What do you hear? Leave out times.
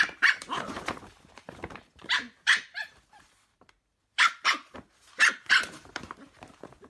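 Scottish terrier puppy barking in short, sharp yaps that come in quick clusters, while she rips a paper shopping bag: rustling and tearing paper between the barks.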